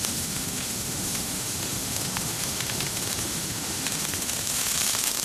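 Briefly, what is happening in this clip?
Forest fire burning through trees and brush: burning vegetation crackling and popping with many sharp cracks.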